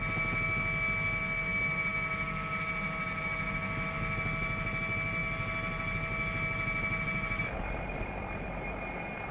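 Helicopter in flight: a steady turbine whine of several high tones over a low, rapidly pulsing rotor rumble. The whine shifts in pitch about seven and a half seconds in.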